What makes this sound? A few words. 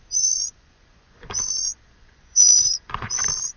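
songbird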